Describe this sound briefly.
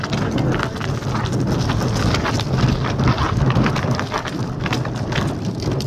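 Footsteps on gritty asphalt while walking, with many irregular clicks and rattles from gear carried along.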